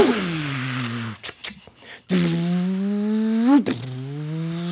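A man's beatboxed vocal impression of a car, made with the mouth into a microphone. It starts suddenly with a loud buzzy sweep falling in pitch, then two long engine-like hums that creep upward in pitch, the first ending in a short upward flick.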